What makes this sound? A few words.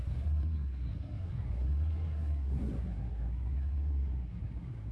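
car engine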